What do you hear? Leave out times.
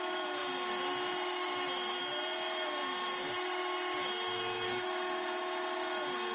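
CNC milling of a copper-clad circuit board: the spindle spins an engraving bit at a steady high-pitched whine, while the stepper motors sing in rising and falling tones as the head moves from trace to trace.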